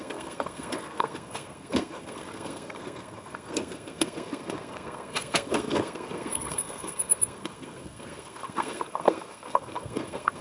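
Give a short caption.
Heavily loaded Magicycle step-through e-bike rattling and knocking over a rough dirt two-track: irregular jolts and clatter over a steady rushing of tyres and air. A faint, high, rapid ticking comes and goes several times.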